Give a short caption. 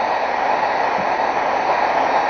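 Handheld hair dryer blowing steadily, drying wet watercolour paint on paper.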